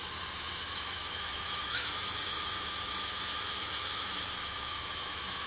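A quadrotor's four electric motors and propellers running on a test bench: a steady whine over a rushing hiss. The pitch jumps up briefly about two seconds in, then settles as the motor speed changes.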